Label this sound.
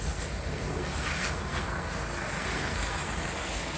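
engine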